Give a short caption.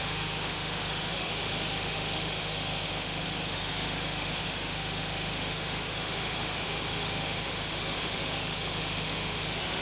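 Porsche 356's air-cooled flat-four engine running steadily at a fast idle of about 2,500 rpm, throttle held open. It is held at that speed to synchronize its twin Solex 40P11 carburetors with an airflow meter.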